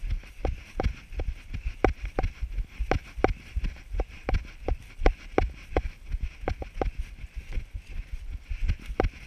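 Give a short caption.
A runner's footfalls on a dirt and grass trail, with the camera jolting at each stride.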